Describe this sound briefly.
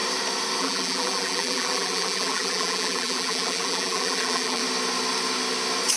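Sharp vertical milling machine running.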